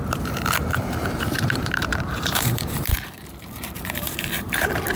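Used cartridge oil filter element being pried and torn apart by hand: a series of sharp cracks and crinkling tears as the pleated paper and plastic cage give way, the loudest snap about three seconds in. The filter is opened to check the pleats for metal from engine damage.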